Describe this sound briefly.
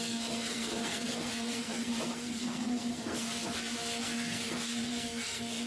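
Handheld whiteboard eraser rubbing across a whiteboard in repeated wiping strokes, clearing marker writing.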